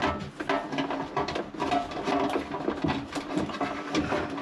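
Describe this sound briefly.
Irregular clicks, knocks and rattles of hand work on a consumer unit, plastic covers and parts being handled and fitted.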